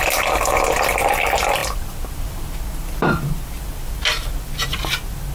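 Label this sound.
pouring water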